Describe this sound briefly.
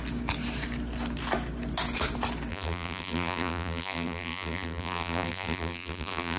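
A small knife cutting through a tie on a package, heard as scattered sharp clicks and scrapes with some rustling of packaging.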